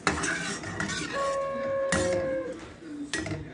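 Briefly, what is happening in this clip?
Slotted spoon stirring tomato sauce and vegetables in a stainless steel pan, knocking and scraping against the pan.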